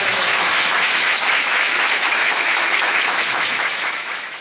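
Audience applauding: dense, steady clapping from many people that fades and stops about four and a half seconds in.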